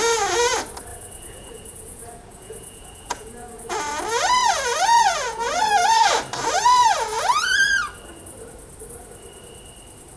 yard window - two crickets on a full moon night